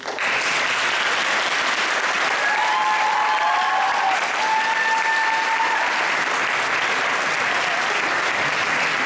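Audience applauding, starting as the last piano notes die away and rising within half a second to steady, loud clapping. A few cheers ring out over it.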